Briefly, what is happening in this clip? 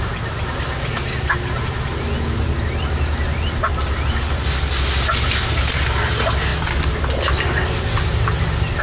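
Wild turkeys calling at a distance, with short sharp clucks scattered through, over a low steady rumble.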